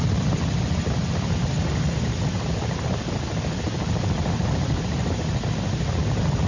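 Loud, steady drone of an aircraft's engine and rotor or propeller, heard from on board the aircraft, with a fast, even flutter.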